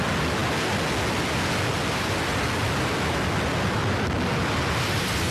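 Loud, steady rushing noise on a handheld news camera's microphone, with no distinct impacts or voices.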